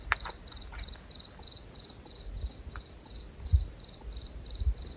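A single cricket chirping faintly and steadily, about three high chirps a second.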